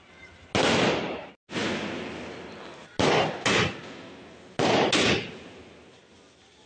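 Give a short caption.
Aerial fireworks bursting overhead.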